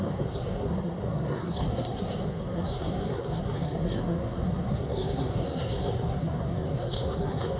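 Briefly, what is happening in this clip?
A porcupine moving about on gravel: faint scattered clicks and rustles.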